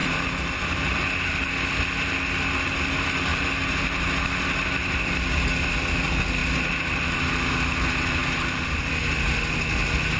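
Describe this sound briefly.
Gyrocopter engine and propeller running steadily in flight, with wind rushing past the open cockpit.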